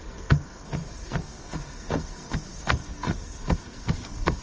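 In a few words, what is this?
footsteps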